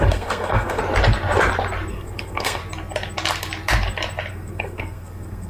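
Packaging being handled and opened by hand: a dense run of small clicks and crinkles, thinning out to a few scattered ticks after about four seconds.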